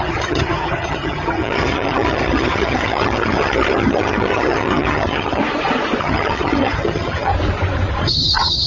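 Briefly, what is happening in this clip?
Cleaver blade scraped on a rough stone to sharpen it.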